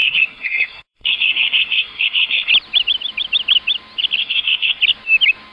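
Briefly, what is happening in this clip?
A looped recording of a songbird's rapid trills and chirps.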